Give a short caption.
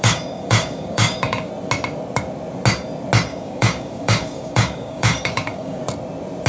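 Hand hammer striking hot Damascus steel on an anvil to draw out a knife tang.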